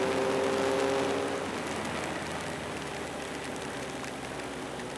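Motorcycle engine running under way, heard from on the bike with a heavy rush of wind and road noise on the microphone. The engine note holds, then fades about one and a half seconds in, leaving mostly the wind rush.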